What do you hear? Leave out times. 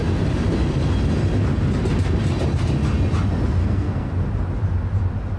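Norfolk Southern H70 freight train's cars rolling past on the rails, a loud rumble with sharp clicks of wheels over the track.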